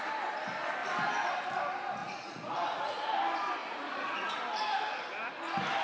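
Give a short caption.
Live game sound in a gymnasium: a basketball dribbling on the hardwood court, with voices of players and spectators echoing in the hall.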